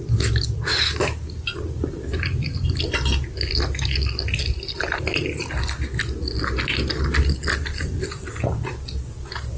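Close-miked chewing of a spicy chicken dumpling, with many small wet mouth smacks and clicks at an uneven pace.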